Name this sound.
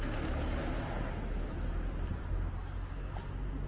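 vehicle engine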